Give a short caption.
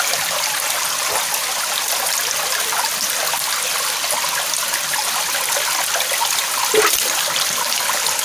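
Small creek running: a steady hiss of flowing water.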